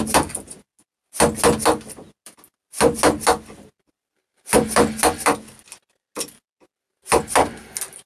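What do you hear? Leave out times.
A round wooden mallet striking a chisel, chopping out waste wood from a joint.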